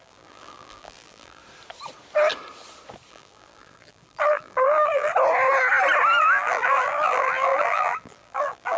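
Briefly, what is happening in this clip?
A pack of dogs barking and yelping together as they run.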